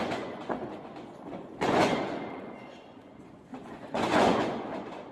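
Wrestling ring struck by trainees' bodies taking rolls and bumps on the mat: three heavy thuds about two seconds apart, each followed by a rumble of the ring that fades over a second or so.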